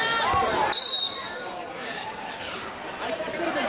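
Referee's whistle: a short blast at the start and a longer one about half a second in, stopping the wrestling action, over shouting from the crowd. After the second blast the crowd noise drops to a lower murmur.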